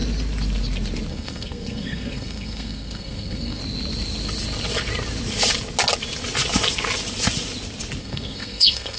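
Carp bait boilies being handled and cut: after a quiet start, a few scattered sharp clicks and taps from about five and a half seconds in.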